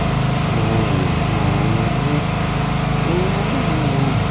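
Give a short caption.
Steady drone of a running engine, a constant hum that holds the same pitch throughout, with faint wavering sounds above it.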